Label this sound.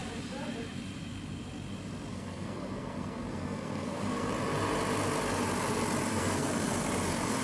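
go-kart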